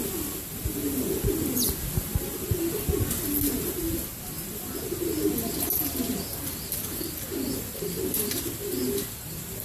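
A dove cooing repeatedly in low, wavy phrases of a few notes each, with a few faint sharp clicks.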